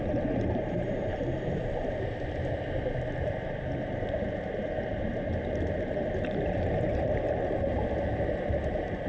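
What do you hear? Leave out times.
Steady underwater noise picked up by a dive camera in its housing.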